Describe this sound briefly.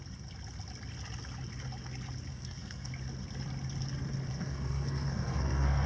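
Running water trickling steadily, swelling a little now and then.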